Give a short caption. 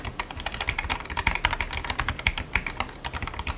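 Typing on an RK925 folding mechanical keyboard with RK low-profile red (linear) switches and thin ABS keycaps: a steady stream of light keystroke clicks. The keys with stabilizers give a slight metallic sound.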